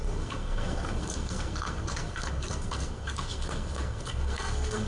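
Golden retriever puppy eating soft mashed food from a stainless steel bowl: irregular wet lapping and chewing clicks, several a second.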